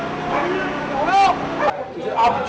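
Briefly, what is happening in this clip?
Role-players in a training exercise shouting and crying out in short, repeated calls.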